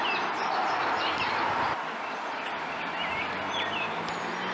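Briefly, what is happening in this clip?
Outdoor ambience.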